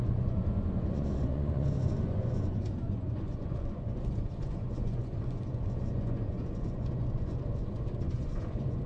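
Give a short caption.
Mitsubishi Fuso KL-MP35JM bus's naturally aspirated 12.9-litre 6M70 six-cylinder diesel, heard from inside the bus.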